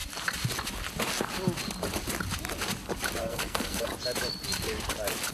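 A horse's hoofsteps on gravel as it is led at a walk: a string of irregular clops and scuffs, with faint voices underneath.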